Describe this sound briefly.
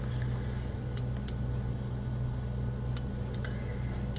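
Metal spoon faintly scraping and clicking as it scoops cacao powder into a small plastic container, over a steady low electrical hum.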